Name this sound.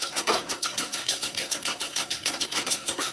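clicking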